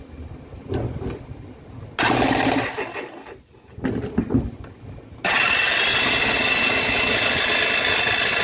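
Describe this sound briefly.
Makita HM1306 electric demolition hammer running on and off as its trigger is worked.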